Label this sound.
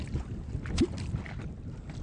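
kwok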